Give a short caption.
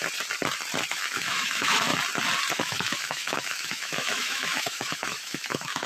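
Heavy rain falling steadily, a dense patter of individual drops striking close by.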